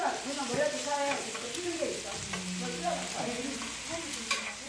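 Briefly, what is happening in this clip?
Pork belly sizzling on a large flat steel griddle, with a few short clicks of metal tongs against the plate as pieces are turned.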